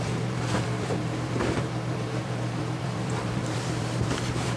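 A steady low mechanical hum throughout, with the rustle and soft flaps of cloth sheets being thrown over a stack of sawn boards, a few times over.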